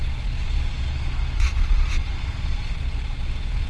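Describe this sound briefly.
Motorcycle engine running low and steady.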